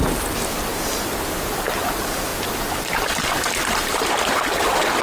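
A hooked trout splashing and thrashing at the surface of a small stream, faint scattered water splashes from about three seconds in, after a soft knock at the very start.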